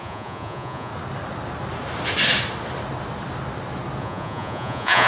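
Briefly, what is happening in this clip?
Spirit level being set against and shifted along metal wall-hanging brackets.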